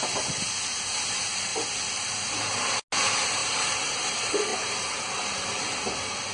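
Grated carrots sizzling with a steady hiss in a hot steel kadhai as they are stirred with a slotted spatula, the spatula scraping lightly now and then. The sound cuts out for an instant a little after halfway.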